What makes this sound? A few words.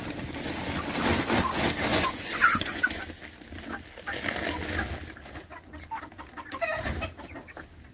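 straw, chickens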